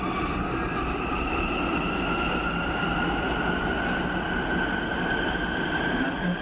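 Metro train running between stations, heard from inside the car: a steady rumble under a whine that rises slowly in pitch as the train speeds up.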